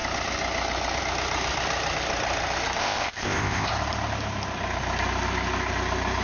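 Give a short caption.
A vehicle engine idling steadily, heard across several short cut-together clips, with a sharp click or two at the cuts.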